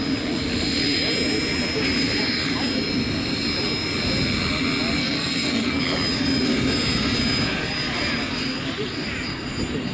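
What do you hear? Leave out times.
Align T-Rex 450 small electric model helicopter lifting off and flying: a steady rotor buzz with a thin, high motor whine above it.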